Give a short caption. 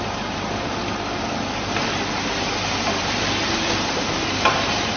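Diced tomato, onion and garlic sizzling in hot oil in a stainless steel frying pan while a wooden spatula stirs them.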